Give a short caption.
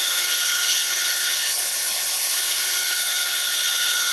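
Electric plunge router running at speed with a steady high whine, its spiral bit cutting into a wooden board and throwing chips, the cutting noise rising and falling slightly as it is guided along the pattern.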